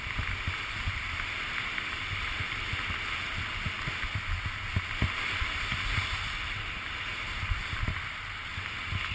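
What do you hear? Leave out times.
Skis sliding over snow: a steady hiss with scattered clicks and knocks.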